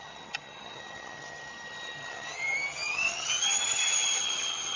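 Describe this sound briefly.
Electric ducted fan of a HABU 32 RC jet (Tamjets TJ80SE fan on a Neu 1509 2Y motor) whining in flight.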